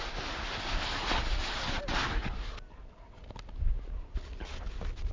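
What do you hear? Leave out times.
A black Labrador retriever panting.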